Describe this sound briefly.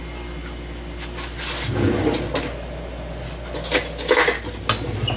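Kitchen worktop sounds over a steady low hum.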